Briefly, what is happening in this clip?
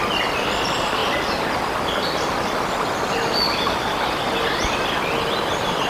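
Outdoor ambience at a treetop nest.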